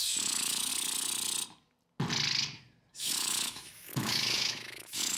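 Beatboxed outward lip bass: lips buzzing as air is pushed out, mixed with a hissing 'sh' or 's' sound. A long burst of about two seconds, then four shorter ones.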